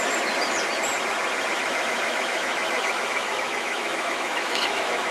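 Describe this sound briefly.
Steady rushing hiss of swollen floodwater flowing past.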